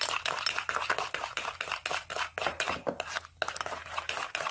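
A metal spoon beating fermented shrimp paste sauce in a ceramic bowl. The spoon clicks against the bowl about four to five times a second as the sauce is whipped frothy, with a brief pause about three seconds in.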